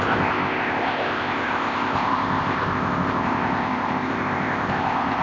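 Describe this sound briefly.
EgyptAir Airbus A320neo's jet engines running at low taxi power as the airliner rolls slowly: a steady, even engine noise with no spool-up.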